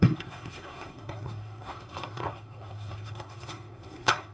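Paper banknotes rustling and flicking as a stack of bills is handled and fanned, with a sharp click near the end.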